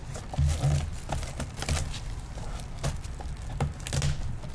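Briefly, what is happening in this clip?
A sealed cardboard trading-card box being handled and opened: wrapper crinkling and tearing and cardboard rubbing, with scattered sharp knocks as the box is set on the table.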